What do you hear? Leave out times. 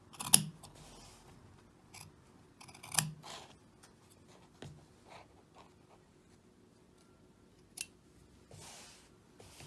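Large fabric shears snipping through stitched layers of fabric and stiffener as seam allowances are trimmed and curves clipped: scattered short cuts with pauses.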